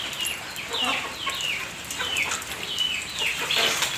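Free-range country chickens (naatu kozhi) calling: a run of short, high, falling chirps, several a second, with a louder call near the end.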